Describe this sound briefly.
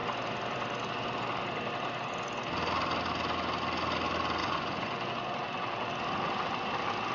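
Milling machine running.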